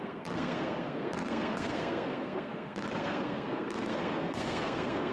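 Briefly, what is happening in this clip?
Aerial firework shells bursting in quick succession.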